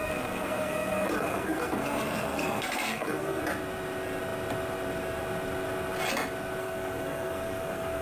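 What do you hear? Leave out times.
Fargo C50 ID card printer printing a test card.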